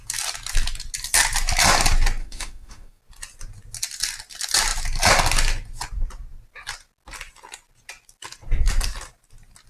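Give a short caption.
2020 Panini Donruss Optic football card pack wrappers being torn open by hand: foil-and-plastic packaging crinkling and ripping in repeated bursts, with short pauses between.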